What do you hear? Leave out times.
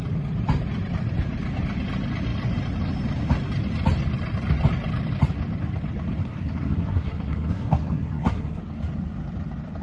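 Heritage diesel locomotive running with a heavy low rumble and occasional sharp clicks.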